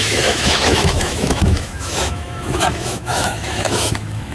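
Hands handling small fittings and parts: rubbing and rustling with several light knocks, the loudest about one and a half seconds in.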